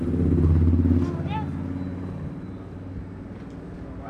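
A motor vehicle engine running close by, loudest about a second in and then fading away, with faint voices over it.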